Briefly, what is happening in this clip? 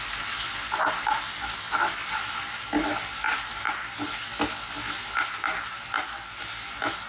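Marinated chicken strips sizzling steadily in hot oil and butter in a frying pan.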